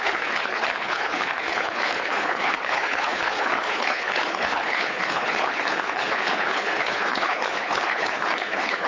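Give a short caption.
An audience applauding: many hands clapping, starting all at once and keeping on steadily.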